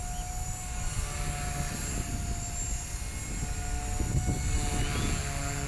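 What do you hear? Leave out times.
Blade 180 CFX micro RC helicopter flying overhead, its six-pole 5800kv 3S electric motor and rotor blades giving a steady whine that wavers slightly in pitch.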